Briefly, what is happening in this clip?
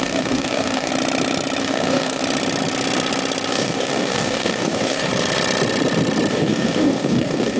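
Fordson E27N tractor and the Bamford BL60 baler's own engine running steadily together while the baler picks up and bales straw, with a continuous fast mechanical clatter.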